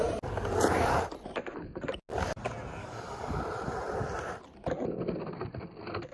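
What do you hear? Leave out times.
Skateboard wheels rolling and carving on concrete ramps, the rolling noise breaking off and starting again abruptly several times.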